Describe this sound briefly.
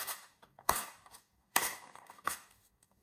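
Intermittent crinkling and tearing with scattered clicks as hands handle squishy foam toys over a tray of slime and beads.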